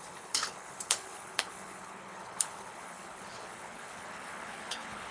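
Metal ladle scraping and clinking against a copper pot while stewed beef shank is scooped out of the broth: a handful of sharp, irregularly spaced metal taps.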